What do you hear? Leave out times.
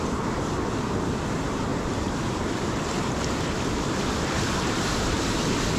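Ocean surf washing in steadily, with wind buffeting the microphone.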